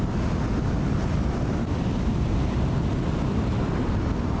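Wind rumbling on the microphone over the steady rush of ocean surf breaking on the beach.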